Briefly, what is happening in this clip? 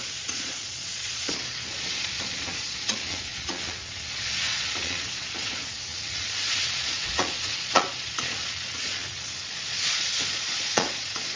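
A steel spatula stirring and scraping through hilsa fish head, potatoes, onions and rice frying in a kadai on low-to-medium flame: a steady sizzle with irregular clicks and scrapes of the spatula against the pan.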